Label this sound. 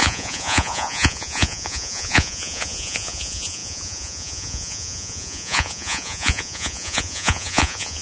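knife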